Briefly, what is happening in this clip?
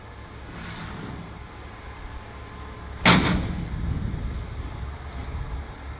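Steady low rumble of a diesel crane truck running at the curb.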